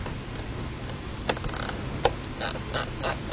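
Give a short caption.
Hand ratchet clicking as a fairing bolt is worked loose: a few single clicks.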